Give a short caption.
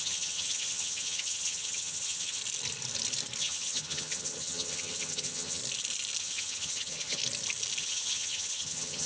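Tap water running steadily into a stainless steel sink and splashing over hands and small squid being rinsed and cleaned under the stream.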